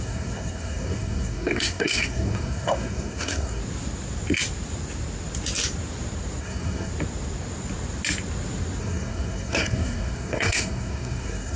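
Small, sparse clicks of metal tweezers picking plastic perler beads from a plastic tray and setting them on a clear plastic pegboard, about ten taps at irregular intervals, some in quick pairs.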